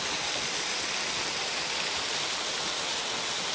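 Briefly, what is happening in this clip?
Small waterfall, thin streams of water falling and splashing over moss-covered rock: a steady rushing hiss, heard close to the falling water.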